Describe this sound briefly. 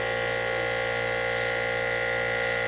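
The small electric compressor of a Revell Airbrush Basic Set running with a steady buzzing hum and a hiss of air while the airbrush sprays paint.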